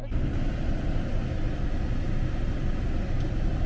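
Steady rumble and hiss of motor-vehicle noise, starting abruptly just after a spoken word and holding level.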